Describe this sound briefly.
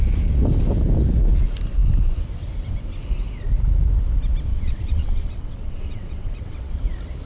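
Steady low outdoor rumble.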